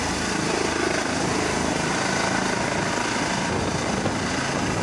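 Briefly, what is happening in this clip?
Rescue helicopter running on the ground before take-off: a steady, high turbine whine over the rotor's noise.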